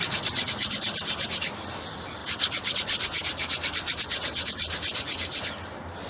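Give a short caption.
Wooden hand-drill spindle twirled between the palms, grinding into a wooden fireboard with a steady, fast scratchy rubbing.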